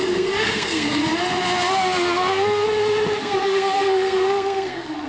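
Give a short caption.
Autocross buggy engine revving hard on a dirt track. Its pitch dips and climbs again several times as the throttle comes off and back on through a corner.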